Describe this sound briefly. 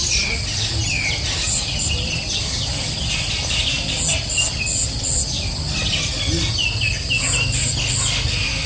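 Outdoor ambience: a steady high insect drone, likely crickets.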